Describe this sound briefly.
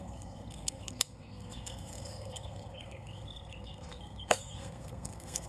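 Small wood fire crackling in a folding twig stove under a pot, with scattered sharp snaps and clicks.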